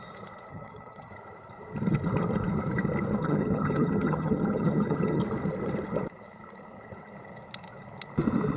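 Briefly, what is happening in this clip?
Scuba diver breathing through a regulator underwater: a short hiss on each inhalation.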